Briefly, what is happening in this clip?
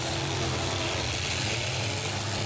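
Engines of many demolition-derby trucks and vans running together, rising and falling in pitch as the drivers rev them.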